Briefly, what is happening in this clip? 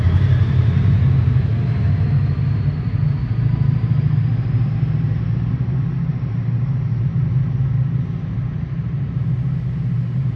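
Diesel trains running slowly through the station. A Class 68 diesel-electric locomotive hauling a Mk5 set pulls away.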